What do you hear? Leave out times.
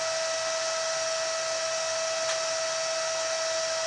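Steady electric whine inside the cabin of an automated electric shuttle driving at a steady low speed: one constant tone with a weaker tone above it, over an even hiss.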